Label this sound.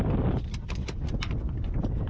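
dog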